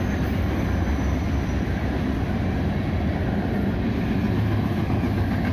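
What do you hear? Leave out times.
Freight train cars (covered hoppers, tank cars and boxcars) rolling past close by: a loud, steady rumble of steel wheels on rail.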